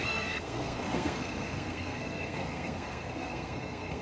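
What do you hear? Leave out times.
Boat engine and sea noise running steadily under a high, steady whine.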